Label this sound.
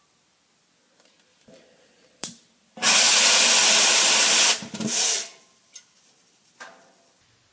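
vapour combustion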